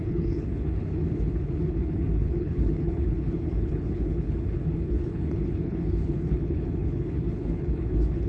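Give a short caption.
Cabin noise of a Boeing 737-900ER taxiing: a steady low rumble from its CFM56-7B engines and the rolling airframe.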